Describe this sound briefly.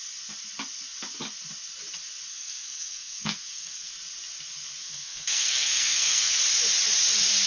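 Aluminium pressure cooker on a wood fire hissing steadily as steam escapes from its vent.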